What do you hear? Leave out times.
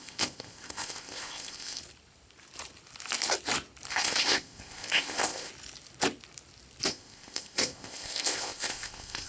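Hands squishing, pressing and stretching a large mass of glossy slime.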